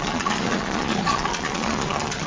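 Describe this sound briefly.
Water gushing and churning steadily in a bathtub.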